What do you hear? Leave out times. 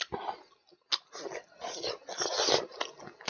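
Close-miked chewing of a mouthful of mithun intestine and rice.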